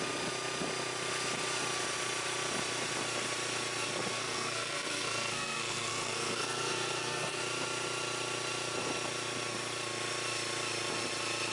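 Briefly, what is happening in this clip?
Kawasaki Ninja 300's parallel-twin engine running at a steady cruise, heard close up with wind hiss.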